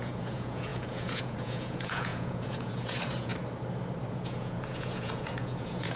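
Oracle cards being drawn and laid down on a cloth-covered table: a few short snaps and soft rustles, the sharpest about two seconds in, others a second later and near the end, over a faint steady hum.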